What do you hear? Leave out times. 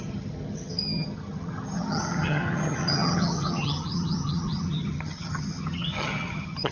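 Small wild birds chirping repeatedly.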